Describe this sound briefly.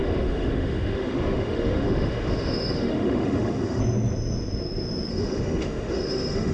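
Glacier Express metre-gauge train running on the rails with a steady rumble.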